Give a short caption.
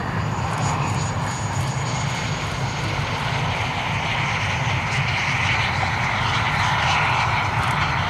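BAE Hawk T1 jet trainer rolling along the runway, its single Adour turbofan running with a steady rushing noise over a low rumble and a thin high whine.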